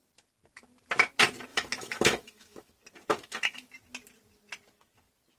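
Plastic clicking and rattling as a circuit board is worked out of a black plastic power-supply case: a dense run of clattering clicks over about a second, starting about a second in, then a few scattered single clicks.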